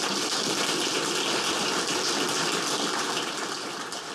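Audience applauding, a dense steady clapping that tapers off near the end.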